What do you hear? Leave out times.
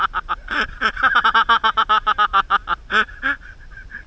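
A person laughing hard: two long runs of rapid, high-pitched 'ha-ha-ha' pulses.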